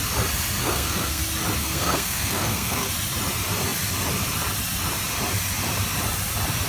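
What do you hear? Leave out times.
Compressed-air spray gun hissing as hyper chrome paint is sprayed onto a motorcycle body part. It runs in long, steady passes broken by brief stops where the trigger is let go.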